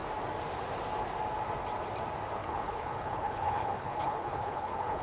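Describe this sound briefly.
ES2G Lastochka electric train running away into the distance, its steady hum and rumble slowly fading.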